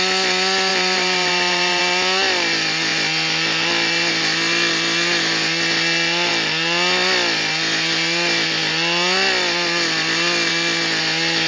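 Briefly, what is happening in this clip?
Gas chainsaw revving up and down several times.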